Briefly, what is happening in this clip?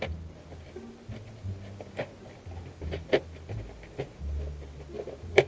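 Plastic snap clips of a Samsung RV510 laptop's case releasing as the body is pried apart, a series of sharp, irregularly spaced clicks over low rubbing and handling noise of the plastic shell.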